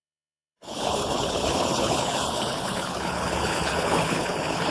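Silent for the first second, then the steady rush of water pouring out of a drainage pipe into a polluted ditch.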